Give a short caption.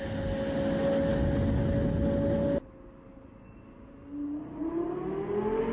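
Lexus LFA's V10 passes at high revs.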